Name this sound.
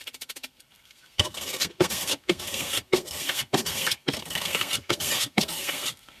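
hand plane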